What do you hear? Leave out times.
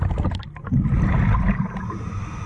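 Scuba breathing through a regulator heard underwater.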